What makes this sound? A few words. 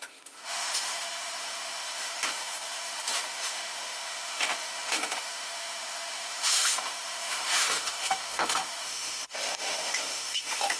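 workshop handling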